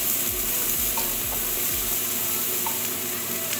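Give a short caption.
Cubed zucchini sizzling as it fries in a pan, a steady hiss, with a few sharp knocks scattered through it.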